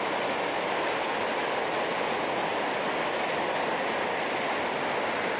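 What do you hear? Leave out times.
The Genesee River's Lower Falls, a large river waterfall, pouring over its ledge in a loud, steady rush of falling water.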